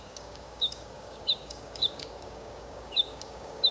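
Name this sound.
bluethroat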